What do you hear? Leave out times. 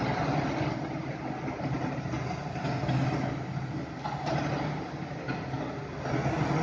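Diesel engine of a Hino Ranger concrete mixer truck running as its drum turns to unload concrete down the chute. The engine note swells louder at times, with a few sharp clicks over it.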